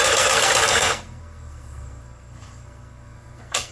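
Mother household sewing machine stitching a zigzag test seam in a rapid, even clatter that stops about a second in. A low hum stays on, and near the end there is a single sharp click as the stitch-pattern dial is turned.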